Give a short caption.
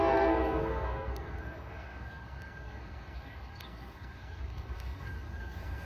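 Air horn of an approaching Norfolk Southern GE C40-9W diesel locomotive sounding three blasts.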